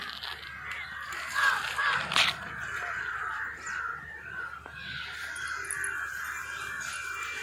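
Crows cawing, the loudest calls about one and a half to two and a half seconds in.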